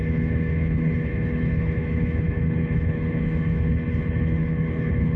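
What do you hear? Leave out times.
Airbus A321 jet engines heard from inside the passenger cabin as the airliner climbs after takeoff: a steady drone of several held hums and whines over a low rumble.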